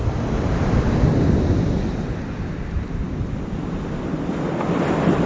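Sea surf washing onto the beach, swelling and easing, with wind buffeting the microphone as a low rumble.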